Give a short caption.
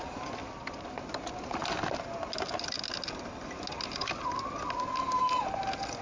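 Hands working inside a jet ski's engine bay, fitting a bilge pump and its hose: scattered clicks and knocks of parts and plastic being handled.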